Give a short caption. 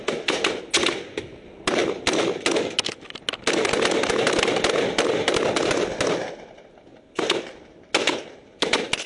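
Rifle fire from a ship's rail at an approaching pirate skiff.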